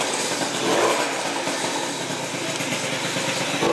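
Yamaha Zuma scooter's small two-stroke engine idling steadily.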